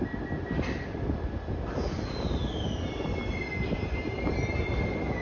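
Glasgow Subway train pulling out of the platform over a steady rumble. A rapid high beeping stops with a knock about half a second in, then the wheels squeal in several high tones that slide down in pitch as the train gathers way.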